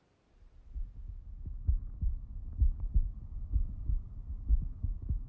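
A deep, muffled rumble with a pulse of low thumps, about two a second and slightly uneven, fading in about half a second in.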